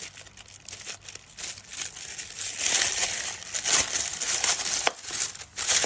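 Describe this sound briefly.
Clear plastic bag crinkling and rustling in irregular bursts as it is handled and opened around a speaker's passive bass radiator.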